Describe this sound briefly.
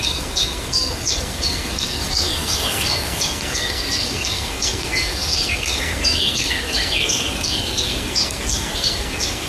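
Several songbirds singing at once in woodland.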